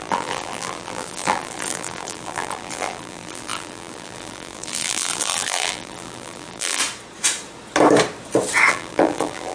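Thin wooden kit parts being handled and fitted together on paper: light clicks, taps and paper rustling, with a hissing squirt from a squeeze bottle of glue about four and a half seconds in, followed by several sharper knocks and scrapes.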